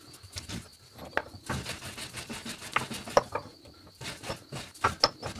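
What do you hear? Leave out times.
Ratchet wrench clicking in quick runs as it turns the screw of a shop press, pressing a rubber bushing into a strut rod.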